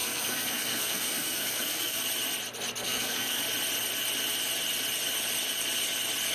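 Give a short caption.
Metal lathe running with a steady motor hum while a cutting tool takes a cut on a cast model locomotive wheel.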